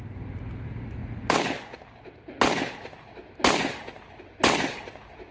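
9mm compact pistol, a locally made copy of a Glock 26 Gen 4, fired five times at about one shot a second, each shot ringing out briefly before the next.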